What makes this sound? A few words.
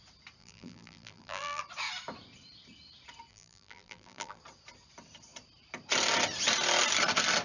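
cordless drill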